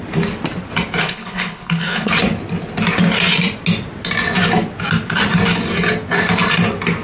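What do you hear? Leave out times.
Metal parts of a Sauer 303 rifle action being handled and fitted by hand: irregular scraping, rubbing and small clicks as a side plate of the cocking rail is worked into the receiver.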